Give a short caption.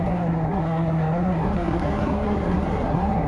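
A 250 cc enduro motorcycle engine working hard as its Impersled snowbike conversion drives through deep snow. The engine's pitch rises and dips a few times over the churning noise of the Talon 38 track and the snow.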